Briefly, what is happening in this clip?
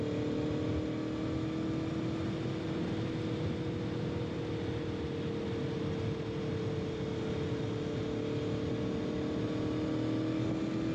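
2021 Aprilia Tuono V4 motorcycle engine through its SC Project slip-on exhaust, running at fairly steady revs with the pitch drifting gently up and down, under a constant rush of wind and road noise.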